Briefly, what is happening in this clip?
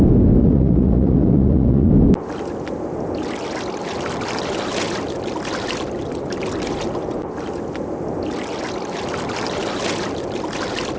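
Wild ambience in stages.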